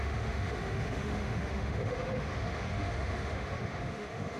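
Northern Class 195 diesel multiple unit pulling away slowly, its underfloor diesel engine giving a steady low rumble with a faint whine. There is one short knock near the end.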